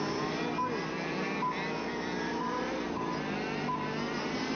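Several large-scale radio-controlled F1 race cars running around the track, their motors whining and revving up and down over one another.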